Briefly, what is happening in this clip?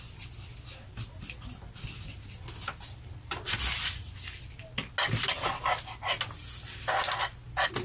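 Hands rubbing and handling a paper cut-out on a craft table.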